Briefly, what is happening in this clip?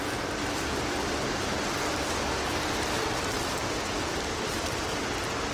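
Taiwan Railways EMU800 electric multiple unit pulling away from the station.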